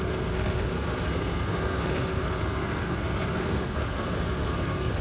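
A moving vehicle heard from on board: its engine runs steadily under continuous road and wind noise. A man's voice starts just before the end.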